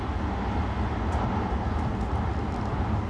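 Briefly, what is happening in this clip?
Steady running noise of a shinkansen heard from inside the passenger cabin, a low rumble with a hiss of travel.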